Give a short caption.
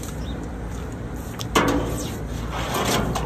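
Brown liquid fertilizer stirred with a long stick in a plastic wheelbarrow tub: water sloshing and splashing.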